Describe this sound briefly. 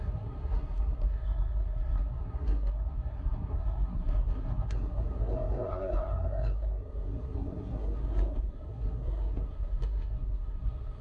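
Wind buffeting the camera microphone of a moving bicycle, a constant low rumble.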